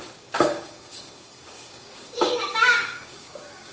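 Wooden pestle pounding boiled bananas in a stainless-steel pot: sharp strikes at the start, about half a second in, and about two and a half seconds in. A child's voice is heard around the three-second mark.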